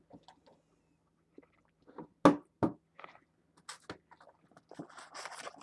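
Scattered faint clicks and small knocks, with two sharper clicks about two and a half seconds in and a soft rustle near the end.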